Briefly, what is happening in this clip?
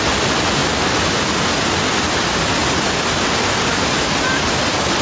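The Rhine Falls waterfall.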